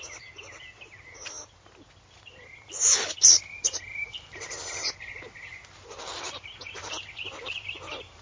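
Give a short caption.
Animal calls: many quick, high chirps and squeaks with short slides, broken by a few loud, short hissing bursts.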